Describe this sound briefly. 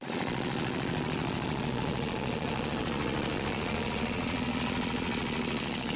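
Diesel engine of an old 10 kVA generator set running steadily.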